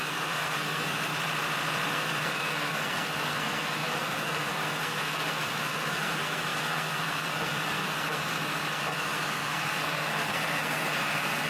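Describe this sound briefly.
An engine running steadily at a constant pitch: an even low hum with a steady higher whine over it, unchanging throughout.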